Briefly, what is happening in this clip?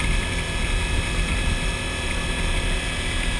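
Motorcycle engine running steadily at a constant cruise, mixed with wind noise on the microphone.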